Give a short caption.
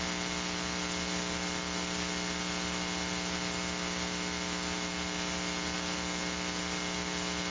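Steady electrical hum and buzz on the recording, a stack of unchanging tones with no clear game sound.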